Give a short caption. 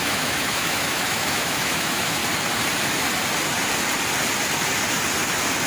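Floodwater rushing in a torrent.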